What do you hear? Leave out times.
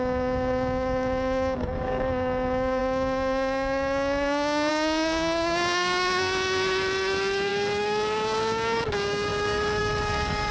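Kawasaki ZX6R inline-four engine at high revs on track, heard from the bike's tail.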